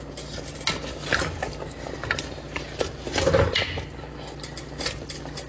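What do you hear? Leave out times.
A spoon stirring chunks of potato and carrot coated in coconut milk in an enamelled Dutch oven.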